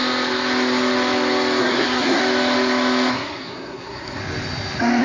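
Steam locomotive chime whistle: one long blast of a steady chord that stops about three seconds in, then a second blast near the end.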